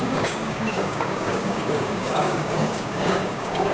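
Steady restaurant background din with scattered light clinks of tableware.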